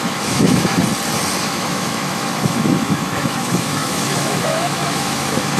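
Engine of a six-wheeled off-road truck running under load as it climbs a steep sandy slope, with the revs surging a few times.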